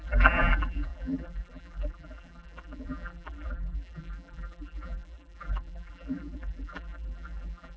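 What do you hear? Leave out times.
Wind buffeting the microphone over water lapping and slapping against the wooden hull of a small sailing dinghy under way, with scattered light knocks.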